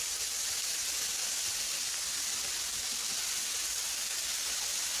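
Slices of beef sizzling on a hot perforated grill pan: a steady, even hiss of fat and juices frying.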